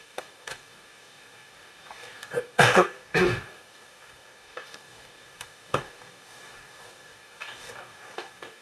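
Playing cards being dealt and laid onto a table, with light taps and card clicks, and a heavier knock about five and a half seconds in. A person coughs twice about two and a half seconds in, the loudest sound.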